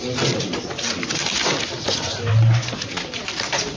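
Sheets of paper and a plastic overhead-projector transparency rustling and clicking as they are handled and slid off the projector glass. A brief low, steady sound comes about two and a half seconds in.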